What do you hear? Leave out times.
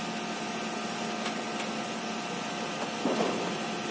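Steady whir of an electric blower fan with a steady hum, and a few faint light taps.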